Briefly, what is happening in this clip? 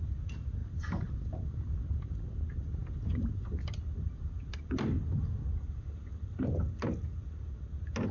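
Water lapping against a small boat's hull, with irregular knocks and clacks over a steady low rumble.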